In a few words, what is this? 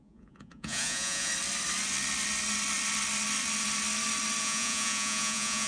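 electric screwdriver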